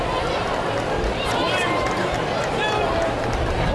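Stadium crowd murmur, with a few faint distant shouts in the second half.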